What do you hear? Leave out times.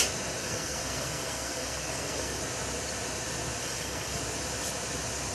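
Steady drone of a large evaporative air cooler's fan.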